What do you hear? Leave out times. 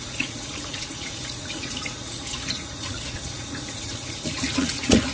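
Kitchen tap water running into a steel bowl in a stainless steel sink while raw chicken thighs are rubbed and rinsed by hand to wash off their slime, with small splashes throughout.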